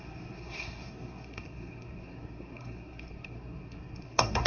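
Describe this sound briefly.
A spatula knocking against a stainless steel soup pot during stirring.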